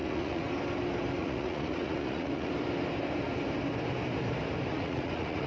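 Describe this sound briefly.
Steady, loud ship's engine-room machinery drone.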